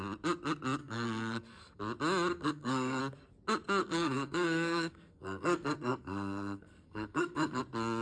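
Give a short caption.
Metal kazoo played as a tune, a string of buzzy hummed notes stepping up and down.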